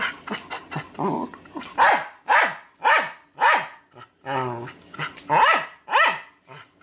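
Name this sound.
dog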